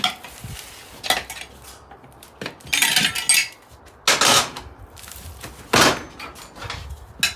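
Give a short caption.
Tire irons clinking and clanking against a dirt bike's rear wheel rim as the tire bead is levered off, in irregular sharp metal strikes.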